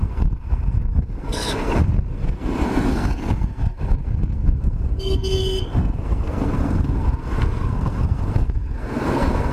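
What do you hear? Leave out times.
Riding a Hero Xtreme motorcycle over a paver-block road: wind rushing over the microphone with engine and tyre rumble underneath.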